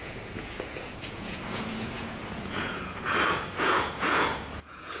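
Close mouth and breath sounds of a man eating: three loud, short breathy huffs about half a second apart, a little past the middle.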